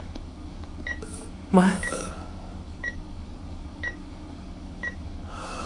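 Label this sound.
patient monitor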